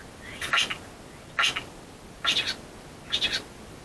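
Spirit box putting out four short, choppy bursts of scanned radio sound, about one a second, the first two the loudest.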